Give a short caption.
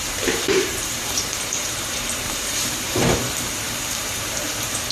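Sliced shallots and squid frying in oil in a wok: a steady, light sizzle. A few faint clicks sound through it.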